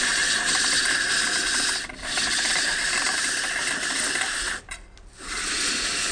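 Hand-cranked rotary drum grater with a fine-shred drum grinding green papaya into fine noodles: a steady rasping crank noise. It breaks briefly about one and a half seconds in and pauses again around four and a half seconds in.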